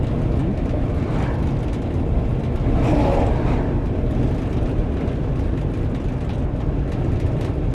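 Steady low rumble of a car's engine and tyres, heard from inside the cabin while it cruises along a highway.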